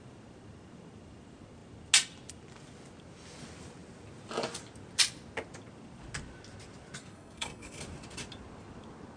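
A .22 pistol's hammer snapping once on a round that fails to fire, a misfire from a bad cartridge, followed by several lighter clicks and knocks as the pistol is handled.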